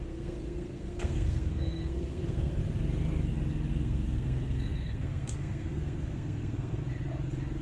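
Steady low engine-like rumble, like a motor vehicle running nearby, swelling for a few seconds about a second in. Two sharp clicks and a few short, faint high beeps.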